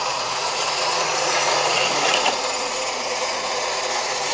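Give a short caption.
Technofix 308 tin toy parking garage running: after a few faint clicks.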